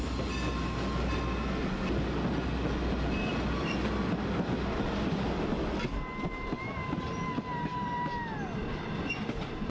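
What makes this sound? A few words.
steam train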